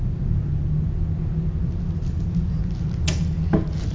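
Steady low hum under faint patter and crackle from about halfway through, then two sharp knocks near the end: a yellow plastic watering can being handled and set down after wetting the soil in a clay pot.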